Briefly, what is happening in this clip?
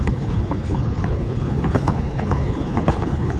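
Busy airport ambience: a steady low hum under a wash of background noise, with scattered sharp clicks and knocks all through.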